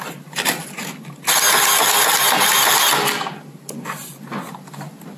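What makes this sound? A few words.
printer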